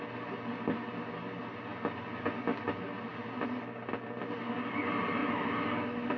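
1934 RCA 128 tube radio's loudspeaker giving off a steady static hiss as its tuning knob is turned between stations, with several sharp clicks in the first half. The noise swells a little about four and a half seconds in.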